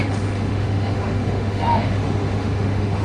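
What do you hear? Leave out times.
Railway station ambience under a large trainshed.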